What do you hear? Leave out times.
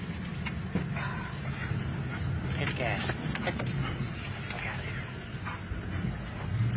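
A car driving, heard from inside the cabin: a steady low engine and road rumble, with a dog whimpering now and then and scattered sharp ticks.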